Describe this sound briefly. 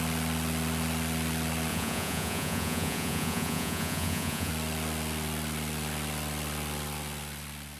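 Piper PA-18 Super Cub's four-cylinder Lycoming engine, fitted with a Power Flow Leading Edge tuned exhaust, running steadily on the ground with the propeller turning.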